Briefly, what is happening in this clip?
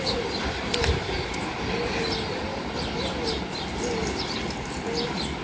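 Birdsong.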